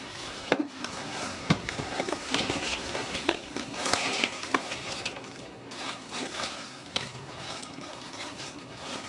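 Food being worked in a commercial kitchen: a steady wet, sizzling or rustling hiss with a few sharp clacks of utensils or containers.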